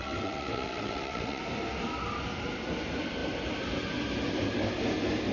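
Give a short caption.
Subway electric train pulling out of the platform.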